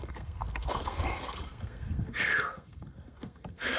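Hooked fish splashing beside a plastic pedal kayak while it is brought to the boat: low handling rumble and small knocks on the hull, then two short splashes about a second and a half apart.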